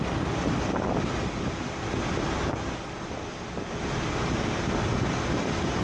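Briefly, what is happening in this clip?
Steady rush of wind and road noise from a car driving at speed, heard from its window.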